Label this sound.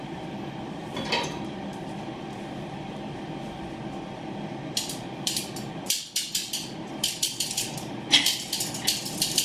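dishes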